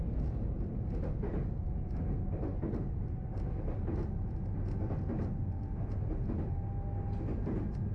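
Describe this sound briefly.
Running noise inside a JR East E531 series electric train, recorded in a motor car: a steady low rumble with frequent clicks of the wheels over rail joints.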